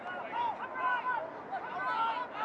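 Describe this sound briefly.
Several voices shouting and calling out over one another: rugby players and sideline spectators during play. There are bursts of calls through most of the stretch.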